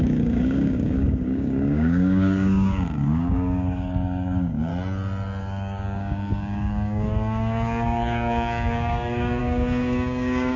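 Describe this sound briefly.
Engine of a radio-controlled aerobatic propeller plane running in flight, its pitch rising and falling again and again as the plane loops and turns.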